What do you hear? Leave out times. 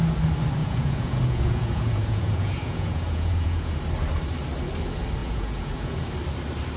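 Gillig BRT city bus engine and drivetrain droning, heard from inside the passenger cabin.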